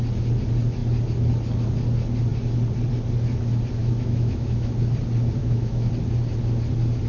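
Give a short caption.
A steady low hum with no speech.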